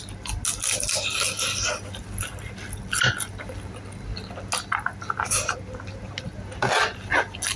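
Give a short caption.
A person biting into and chewing fried chili dynamite rolls, with scattered sharp crunches and mouth clicks, a few bites louder than the rest.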